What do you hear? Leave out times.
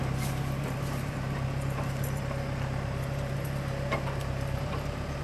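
Side-mount blueberry harvester's engine running steadily as the machine moves off, growing slightly fainter, with a thin steady whine above the engine hum and a few light clicks.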